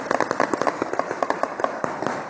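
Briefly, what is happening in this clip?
Several paintball markers firing rapidly at once.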